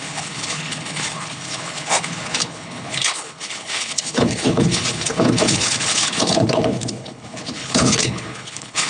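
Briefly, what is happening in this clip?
Mercedes-Benz 180 Ponton front brake drum being wiped with a cloth and pulled off its hub: irregular metallic clinks and knocks with cloth rubbing between them.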